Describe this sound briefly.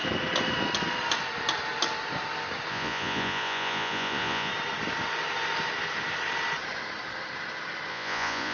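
Utility bucket truck engines running steadily at idle with a held whine.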